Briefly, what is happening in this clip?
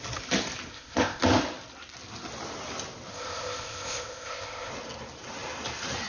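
A cardboard box and its packing being handled while an artificial Christmas tree is unboxed: irregular rustling, crinkling and scraping.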